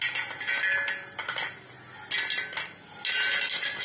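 Popcorn being scraped out of a non-stick frying pan with a metal utensil and tipped into a steel bowl: irregular ringing clinks and scrapes of metal on the pan and bowl, with the loudest clatter about three seconds in.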